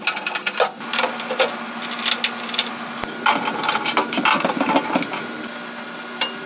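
Irregular light clicks and metallic taps of a hand driver turning 5/16-inch hex-head screws out of an oven's sheet-metal board cover, over a faint steady hum.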